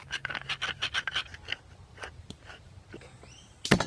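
Salt shaken from a shaker onto raw tilapia fillets, a fast even rattle of about seven shakes a second that stops about one and a half seconds in. Near the end, one loud short crunch as a knife is pressed down on a garlic clove on the wooden board.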